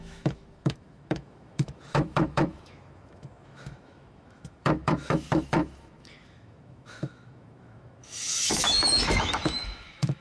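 Knocking on a wooden door: a few spaced knocks, then two quick runs of four or five knocks. A louder burst of noise follows near the end.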